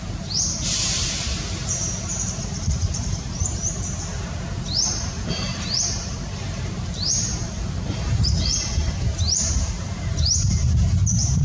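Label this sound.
bird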